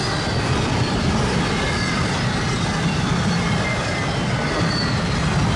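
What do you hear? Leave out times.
Union Pacific double-stack intermodal freight train passing at speed: a steady rumble and rush of steel wheels on rail, with faint high squeal tones from the wheels.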